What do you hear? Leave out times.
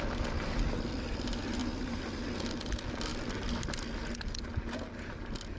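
Pivot Switchblade mountain bike riding down a rocky dirt trail: tyre noise with the frame and chain rattling in many sharp clicks.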